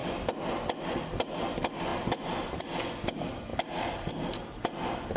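Rubber hammer tapping the Farmall Cub's IH distributor body to knock it loose from the engine, sharp knocks about two a second.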